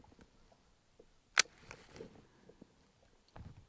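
Small handling sounds of a baitcasting rod and reel: a few soft clicks and knocks, with one sharp click about one and a half seconds in.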